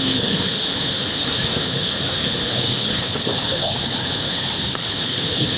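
Steady, even high-pitched buzz of an insect chorus, crickets or similar, with a single sharp click about five seconds in.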